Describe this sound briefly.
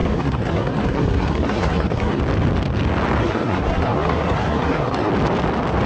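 Wind buffeting the microphone on a motor scooter riding at speed, over the low hum of the engine and tyres on the road. The noise is loud and steady.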